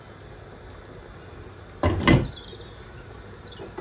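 A glass saucepan lid with a metal rim set down onto a pot: one short clatter about two seconds in, knocking twice in quick succession.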